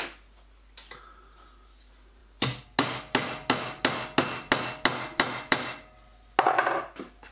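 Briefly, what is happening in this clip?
Hammer blows on a small metal bracket clamped in a bench vise, bending the bracket to shape: scattered single strikes and taps.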